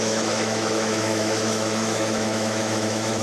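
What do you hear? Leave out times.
Milwaukee battery-powered lawn mower running on full power while cutting and collecting grass: a steady pitched hum from the motor and blade over an even rushing noise.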